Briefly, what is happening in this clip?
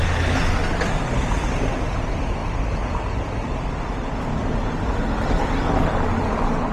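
Road traffic passing close by on a town street.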